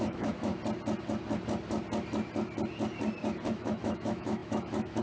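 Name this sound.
tractor engine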